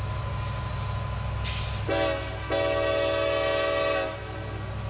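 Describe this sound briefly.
Diesel locomotive's air horn blowing a series of about seven blasts, some long and some short.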